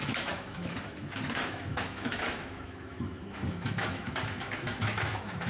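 A Goldendoodle rolling and squirming on a wooden floor, its fur and paws making a run of short scuffing, brushing sounds against the boards.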